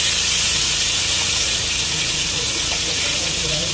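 Fish pieces frying in hot ghee on a large iron tawa, giving a steady loud sizzle as a fresh piece is laid into the fat.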